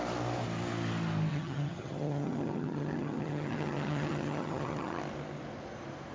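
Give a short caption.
Tour buses' engines running and revving as they pass, the engine note rising and falling, over the noise of road traffic and motorcycles.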